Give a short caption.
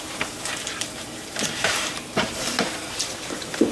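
Oiled hands punching down and kneading risen challah dough in a bowl, pressing out the air bubbles after its first rise.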